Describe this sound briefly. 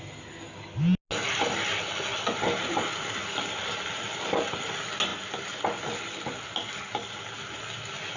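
Sliced onions frying in hot oil in a non-stick kadai, sizzling steadily, while a wooden spatula stirs them with frequent scraping clicks against the pan.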